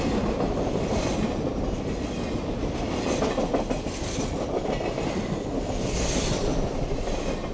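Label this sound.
freight train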